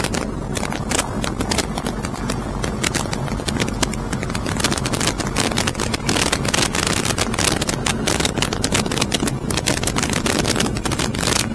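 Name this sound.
wind noise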